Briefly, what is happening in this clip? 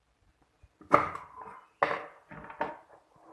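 A cleaver chopping down on a round wooden chopping block, cutting the tips off snail shells.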